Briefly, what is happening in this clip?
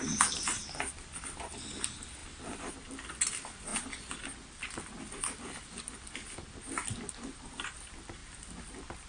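Litter of newborn puppies suckling at their mother: faint, irregular wet smacking and clicking.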